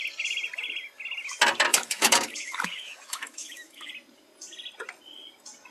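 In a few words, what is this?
bird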